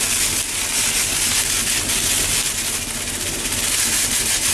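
Chopped onion sizzling in hot oil in a frying pan, a steady hiss with scattered crackles that grow thicker near the end.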